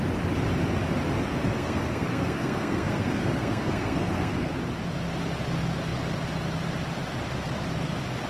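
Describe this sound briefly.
Mountain creek rushing over rocks: a steady rush of running water, mixed with wind on the microphone.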